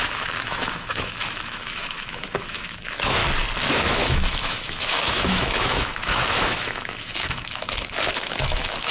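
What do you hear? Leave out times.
Plastic packaging bag crinkling and rustling while a binder is worked out of it, with a few dull knocks of things set down on a wooden table.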